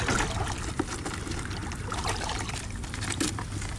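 Water trickling and lapping around a small boat, with a few light clicks and knocks as live crawfish are handled over a plastic mesh basket.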